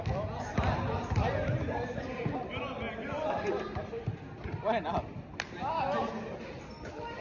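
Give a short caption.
Players' indistinct chatter echoing in a gymnasium.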